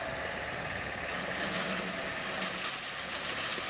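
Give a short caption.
Bobcat 773 skid steer's Kubota four-cylinder diesel engine running steadily.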